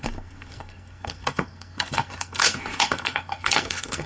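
Clear plastic packaging crinkling and clicking as a vinyl figure is unpacked from its box: a scatter of short, sharp crackles, sparse at first and busier in the second half.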